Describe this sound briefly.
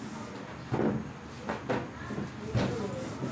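Wooden rolling pin rubbing back and forth over pizza dough on a floured table, with a few knocks of the pin and dough against the tabletop.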